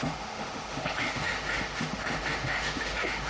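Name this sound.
dog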